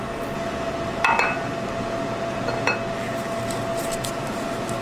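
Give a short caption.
A few light metallic clinks as a camshaft is eased by hand into the cam bearings of a 4.8 L LS V8 block, its lobes and journals touching the bearings. Underneath is a steady hum with one constant tone.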